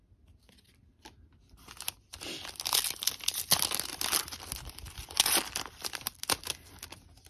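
Foil trading-card pack wrapper being torn open and crinkled by hand: a run of crackling tears starting about one and a half seconds in, dying away near the end.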